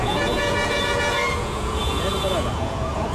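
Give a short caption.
Busy bus station: a crowd chatters over idling bus engines and traffic.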